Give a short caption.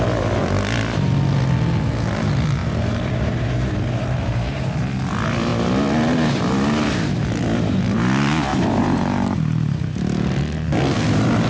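Several ATV engines racing, revving up and down over and over as the quads accelerate and back off.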